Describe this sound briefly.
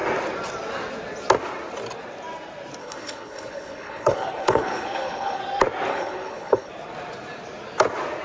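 A long fish knife chops through trevally flesh and bone onto a cutting board, with about ten sharp, irregularly spaced chops.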